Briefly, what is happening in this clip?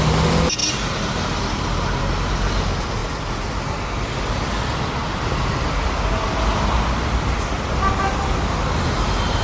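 Busy city street traffic.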